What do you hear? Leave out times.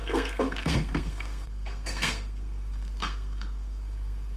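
Scattered knocks and clinks of a drinking glass and bottles being handled and set down on a stainless-steel kitchen counter.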